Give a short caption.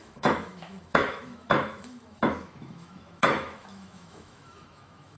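Gull pecking at food on plates.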